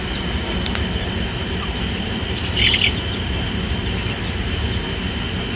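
Crickets trilling steadily in the night: a faint, continuous high insect chorus. There is a faint click about a second in and a short, louder sound about halfway through.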